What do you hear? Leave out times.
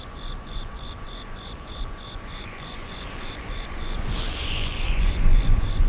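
Outdoor night ambience.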